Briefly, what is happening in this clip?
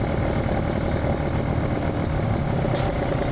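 Kawasaki Ninja RR 150 two-stroke single-cylinder engine running at speed under way, with a steady rush of wind.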